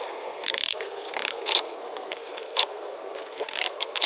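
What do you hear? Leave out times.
Irregular clicks and taps of broken ceramic tile pieces clinking against each other as they are picked up and set into sand.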